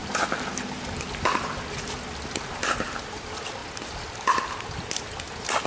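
Pickleball rally in the rain: five sharp pops of paddles striking the plastic ball, about a second and a half apart, over a steady hiss of rain on the wet court.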